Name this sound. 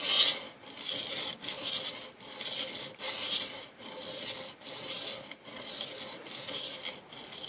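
sharpening stone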